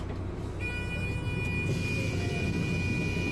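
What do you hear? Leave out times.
Interior of a VDL Citea CLF 120 city bus under way: steady engine and road rumble.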